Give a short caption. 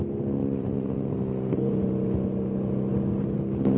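BMW R nineT Urban GS's air/oil-cooled boxer twin on its stock exhaust, heard from the rider's position.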